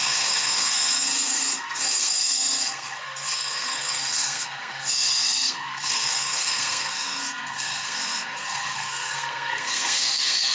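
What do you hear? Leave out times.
Wood lathe spinning a log while a hand-held gouge cuts it: a loud scraping hiss of shavings tearing off, broken by many brief gaps where the tool lifts from the wood, over the electric lathe motor's steady hum.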